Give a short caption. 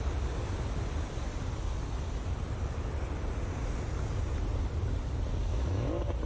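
Wind rumbling on the microphone over surf breaking on the beach.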